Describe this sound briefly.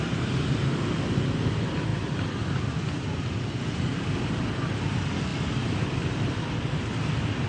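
Steady engine and road noise of slow motorbike and scooter traffic, heard from a moving motorcycle.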